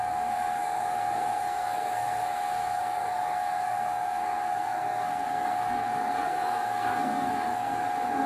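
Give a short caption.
A steady high-pitched electrical whine at one unchanging pitch and level.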